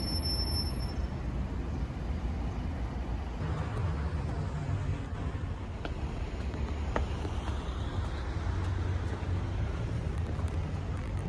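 Street traffic ambience: a steady low rumble of road vehicles, with a couple of faint ticks.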